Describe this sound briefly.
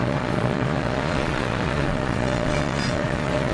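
Container freight trains passing on a curved track: steel wheels squealing in high tones and clattering over the rails.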